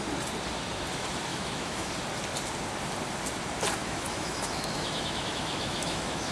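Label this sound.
river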